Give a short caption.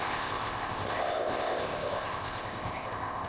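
Delta Force Vortex 34 radio-controlled electric speedboat coming off the throttle.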